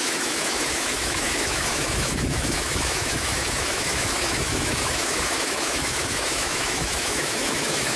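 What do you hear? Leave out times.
Heavy hurricane rain pouring down in a dense, steady hiss. Gusts of wind buffet the microphone in a few low thumps.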